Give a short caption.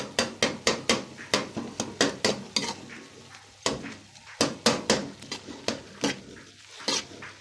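Metal spoon scraping and knocking against a metal pot in quick runs of strokes as minced mutton keema is stirred, with short pauses between the runs. The keema fries with a light sizzle underneath.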